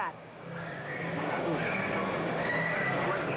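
A brief wavering vocal cry, its pitch shaking rapidly up and down for about half a second, right at the start; then the steady chatter of a crowded food court.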